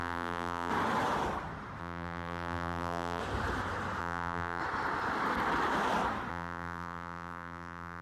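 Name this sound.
car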